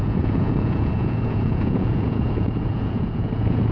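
Touring motorcycle riding along a country road: its engine hums steadily under wind and road noise on the bike-mounted camera's microphone, the engine growing a little louder about three and a half seconds in.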